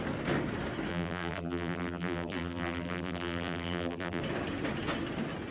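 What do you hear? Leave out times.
Industrial shredder running and grinding material, a dense, continuous mechanical clatter with a heavy low rumble.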